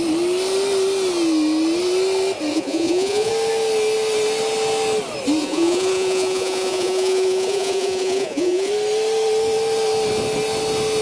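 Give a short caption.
Crawler dozer's diesel engine working under changing load.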